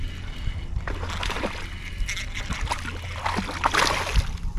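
Water splashing and sloshing in irregular bursts as a hooked largemouth bass is fought at the surface and reeled in, over a low steady rumble.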